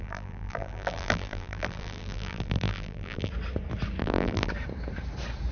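Light clicks and scrapes of a screwdriver working a Torx screw loose from a plastic steering-column trim cover. A short rattling scrape comes about four seconds in.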